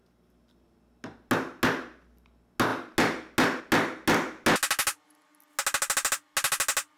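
Mallet blows driving a copper pipe sleeve down onto the end of a hickory blank: sharp, loud knocks, first singly about every third of a second, then in quick runs of rapid blows from about four and a half seconds in.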